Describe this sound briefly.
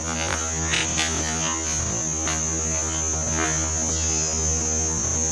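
A steady electrical hum with a high, steady whine above it. Three faint short bird chirps come through.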